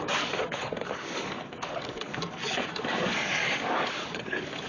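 Rustling and scraping with irregular knocks and clicks: someone shifting about on cardboard on a concrete floor and handling the camera while getting down under a car.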